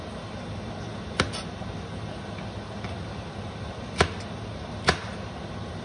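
Chef's knife slicing through fresh okra pods and knocking on a cutting board: four sharp knocks spaced unevenly a second or more apart, over a low steady hum.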